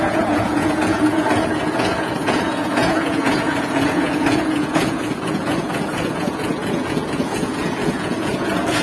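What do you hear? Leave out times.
An engine running steadily at idle, an even hum with a few light clicks.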